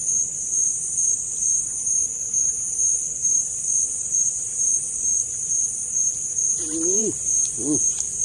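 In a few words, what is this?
insect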